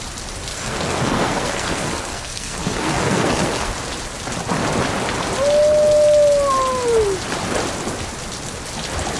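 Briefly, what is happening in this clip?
Spoon stylus rubbing along the carved cut lines of vegetable-tanned leather to press down the bevels.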